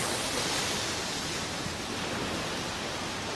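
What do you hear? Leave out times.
Gentle Gulf of Mexico surf: small waves breaking and washing up a sandy beach.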